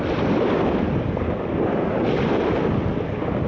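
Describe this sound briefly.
Surf washing onto a sandy beach.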